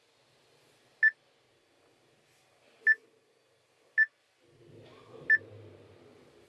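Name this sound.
touchscreen beep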